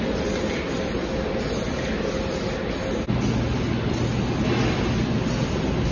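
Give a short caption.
Aerosol spray can hissing in a series of short bursts.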